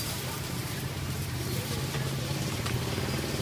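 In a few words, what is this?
engine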